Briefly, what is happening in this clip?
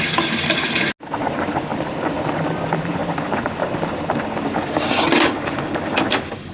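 Cassava pieces boiling hard in water in an aluminium pot, a steady bubbling.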